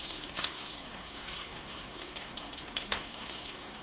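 Garlic cloves frying in hot oil in a skillet, browning: a steady sizzle with scattered sharper crackles.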